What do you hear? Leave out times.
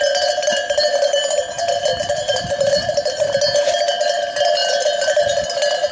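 Many livestock bells worn by a grazing flock of sheep and goats, clanking and jingling without a break.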